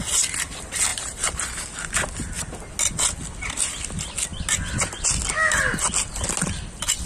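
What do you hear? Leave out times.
A steel butcher's knife repeatedly clicks, taps and scrapes against bone and a wooden chopping block as meat is cut from an animal's head. Birds call several times over it, each call short and falling in pitch.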